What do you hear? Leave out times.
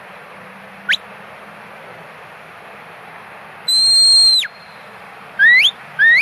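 Sheepdog handler's whistle commands to a working dog: two short rising whistles.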